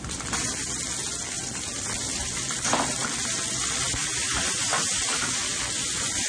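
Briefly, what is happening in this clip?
Chopped napa cabbage sizzling in hot oil in a metal wok.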